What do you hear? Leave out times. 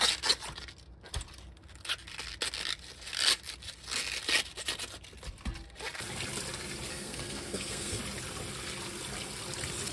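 Kitchen water sounds: cabbage leaves splashed and rinsed in a mesh colander.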